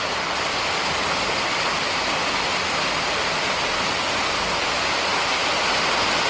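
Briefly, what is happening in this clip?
Steady rushing water, an even, unbroken roar like a stream or waterfall.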